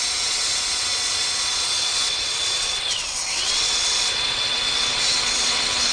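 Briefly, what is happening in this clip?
Angle grinder with a cutoff wheel spinning up to a high steady whine and cutting through a steel control cable, with a harsh grinding hiss.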